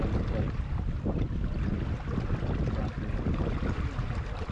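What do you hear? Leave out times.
Wind buffeting the microphone over the rush and slap of water along the hull of a small wooden sailing dinghy under way, with a few light clicks.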